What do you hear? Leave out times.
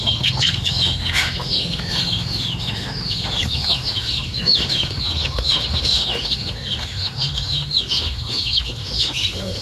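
Many chicks peeping rapidly and continuously, high-pitched, with a hen clucking a few times.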